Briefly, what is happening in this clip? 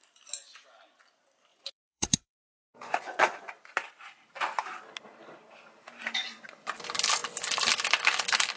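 A chef's knife chopping cabbage and green onion on a wooden cutting board.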